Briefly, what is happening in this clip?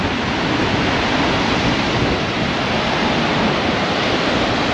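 Ocean surf breaking and washing onto a sandy beach: a steady roar of waves, with wind rumbling on the microphone.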